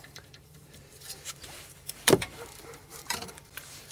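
A ratchet on a brake caliper's 14 mm mounting bolt: a few faint clicks, then a single sharp crack a little over two seconds in as the bolt breaks loose.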